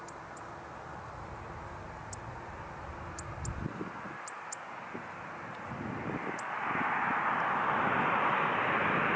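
Jet engine noise from a Boeing 737-800's twin CFM56-7B turbofans on final approach with the landing gear down. It grows steadily louder as the airliner comes closer and fills out most in the last three seconds or so.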